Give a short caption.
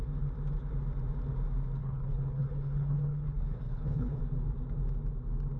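Porsche 997's flat-six engine running steadily as the car drives.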